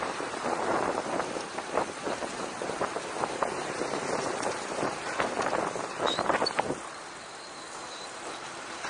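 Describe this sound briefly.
Wind and road noise from a camera riding along on a moving bicycle.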